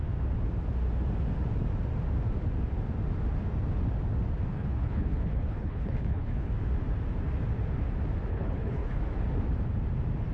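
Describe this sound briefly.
Steady low rumble of wind on the microphone mixed with city street traffic noise.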